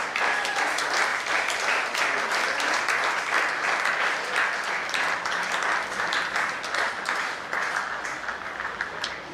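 Spectators clapping: a spell of applause that starts suddenly and thins out near the end, the kind given at a cricket ground when a wicket falls.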